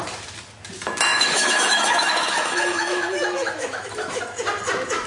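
Empty aluminum Bud Light bottles knocked over on a wood floor by a small dog running into them: a sudden clatter about a second in, then the bottles ring with a metallic clink for over a second.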